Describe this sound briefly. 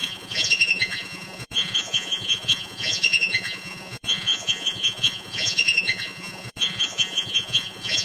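Bald eagles calling: a high, chattering series of quick piping notes.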